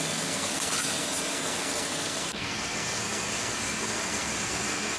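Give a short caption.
Electric arc welding on a steel trailer axle: a steady, loud crackling hiss that changes character at several points.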